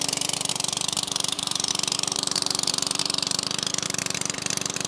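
Walk-behind lawn mower's small single-cylinder engine running steadily at an even speed, freshly started on 91% isopropyl alcohol instead of gasoline.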